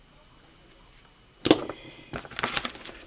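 Washi tape rolls being handled over a plastic bin: one sharp knock with a brief high ringing about halfway through, then a quick run of clicks and light rustles as the rolls are sorted.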